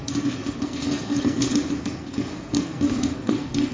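Electric popcorn machine running: its motorised stirrer, a small brushed DC gear motor, hums steadily under load. Scattered short pops and crackles come from the heated kettle.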